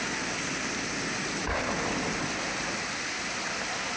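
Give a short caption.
Aerial firework shells bursting.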